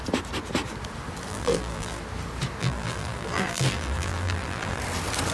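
A metal hive tool prying at a wooden beehive cover, giving two sharp cracks, the louder one about three and a half seconds in, as the cover breaks loose. Right after it, the low buzz of honeybees rises and grows louder near the end as the cover is lifted off the colony.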